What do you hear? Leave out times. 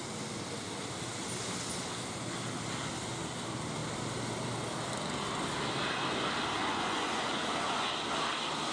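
Boeing 787-9 Dreamliner landing.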